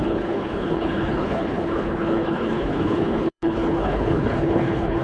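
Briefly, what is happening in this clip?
Disney Skyliner detachable gondola cabin rolling slowly through the station, heard from inside the cabin: a steady mechanical rumble with a low hum from the station's drive wheels and rail.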